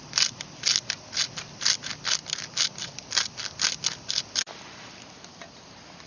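A hand-twisted spice grinder grinding over a pot, a steady run of short rasping crunches about two or three a second. About four seconds in it cuts off abruptly, leaving only the faint crackle of a wood campfire.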